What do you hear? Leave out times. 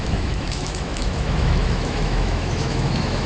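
Steady rain falling into a puddle on pavement: a continuous hiss with many single drops splashing sharply throughout, over a low rumble.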